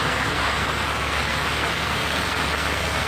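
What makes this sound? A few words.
truck engine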